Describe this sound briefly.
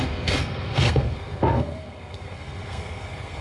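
Knife blade working a conger eel on a wooden cutting board.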